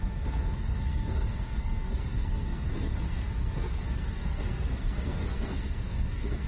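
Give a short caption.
Electric commuter train heard from inside the passenger car while running at speed: a steady loud rumble of wheels on rails with scattered faint clicks from the track.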